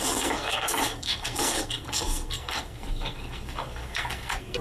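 A person slurping up a mouthful of pho noodles near the start, then chewing, with many small mouth clicks.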